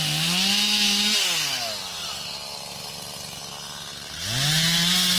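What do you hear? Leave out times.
Stihl two-stroke chainsaw revving to full throttle and cutting brush, its pitch dipping briefly under load.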